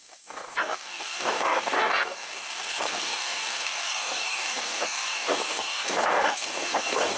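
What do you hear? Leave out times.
Electric arc welding on a steel truck rear axle housing.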